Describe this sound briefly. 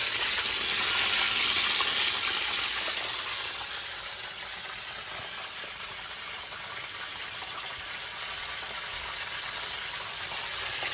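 Beer-battered cod frying in a shallow pan of hot oil.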